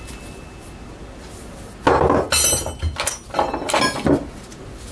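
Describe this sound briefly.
Long steel carbide-tipped rotary hammer drill bits clinking and clattering against one another and the metal workbench as they are handled and laid out, in several bursts with a few strikes ringing briefly.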